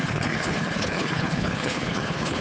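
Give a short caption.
Fiat Cinquecento rally car's engine running hard at speed, with road noise, heard from inside the cabin.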